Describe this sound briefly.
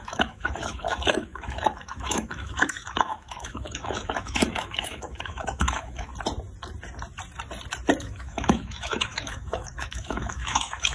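Dog chewing and biting into raw meat: a steady run of wet smacks and clicks from its mouth.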